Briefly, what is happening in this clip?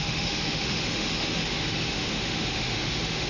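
A Robinson R66 turbine helicopter in cruise flight, heard from inside the cockpit. A steady, unbroken drone of rotor and turbine engine, with a faint steady whine above it.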